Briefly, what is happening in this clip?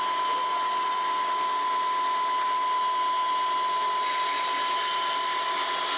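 Plastic filament extrusion machine running.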